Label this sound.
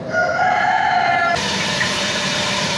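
rooster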